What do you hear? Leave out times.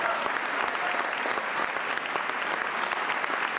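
A large audience applauding: dense, steady clapping of many hands.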